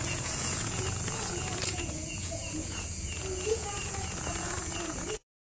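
Rural night ambience: insects chirping in a steady rhythm of about four chirps a second over a continuous high insect drone, with one sharp click about one and a half seconds in. The sound cuts off abruptly near the end.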